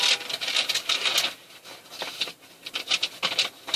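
A folded concert banner being opened out by hand, its sheet crinkling and rustling. The rustling is densest in the first second and a half, then thins to lighter scattered crackles and handling ticks.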